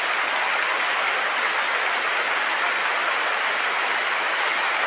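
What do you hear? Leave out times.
Steady rain, an even, unbroken hiss that holds the same level throughout.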